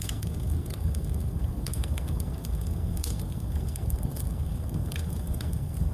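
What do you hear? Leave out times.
Wood fire burning in a fireplace: irregular sharp crackles and pops from the burning logs over a steady low rumble.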